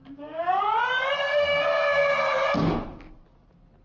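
A long, effect-processed voice note that rises in pitch over about the first second and then holds. It is cut off about three seconds in by a sharp crash of the door breaking.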